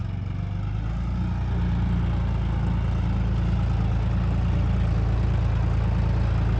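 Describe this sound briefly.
John Deere 5310 tractor's three-cylinder diesel engine running steadily under load while pulling a mouldboard plough through wet, heavy soil.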